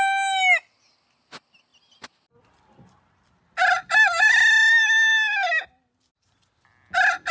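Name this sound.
rooster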